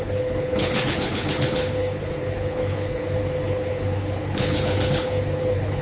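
Intracorporeal lithotripter firing on a urinary stone: two bursts of rapid, evenly spaced clicks, about nine a second, the first about a second long starting near the start, the second shorter near the middle, over a steady low equipment hum.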